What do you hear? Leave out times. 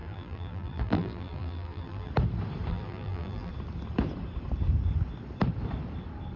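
Aerial firework shells bursting.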